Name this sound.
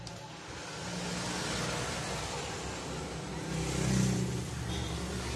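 vehicle engine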